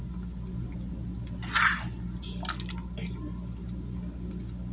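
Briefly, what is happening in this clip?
A plastic ladle stirring a pot of cooked beans, the thick liquid sloshing and squishing, with a few light clicks of the ladle against the pot. A steady low hum runs underneath.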